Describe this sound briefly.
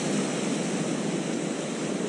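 Sea swell surging against shoreline rocks: a steady rush of surf.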